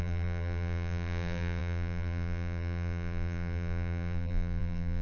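Truck engine running steadily, a low, even drone heard from inside the cab while driving.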